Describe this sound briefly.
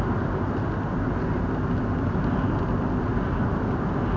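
Steady road noise of a moving car, heard from inside the cabin through a dashcam microphone: the tyres running on the road, with the engine underneath.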